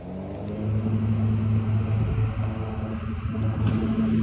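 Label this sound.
vehicle engine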